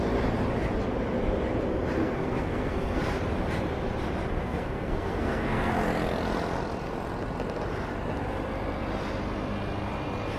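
Motorcycle engines idling steadily.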